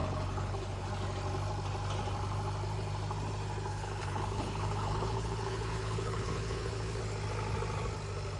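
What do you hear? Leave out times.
JCB backhoe loader's diesel engine running under load as the front loader bucket pushes and levels soil, with a steady low hum.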